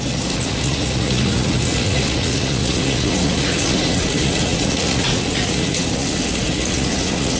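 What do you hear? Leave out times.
Butter melting in a hot nonstick pan, a steady sizzling hiss that grows slightly louder, with a faint low hum underneath.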